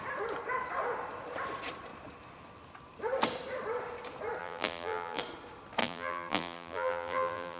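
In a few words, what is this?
dog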